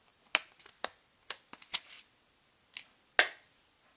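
Small cardboard eyeshadow palettes and their cardboard storage box being handled: about eight light, sharp clicks and taps, the loudest a little past three seconds in.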